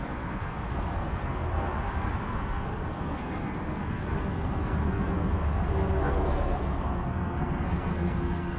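Road traffic passing: a steady rumble of vehicles, with an engine's hum coming in about halfway and growing louder.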